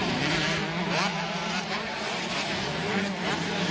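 Several 125 cc two-stroke motocross bikes on the throttle through a dirt corner: a steady engine drone from bikes across the track, with a rider's revs climbing sharply about a second in and again at the end.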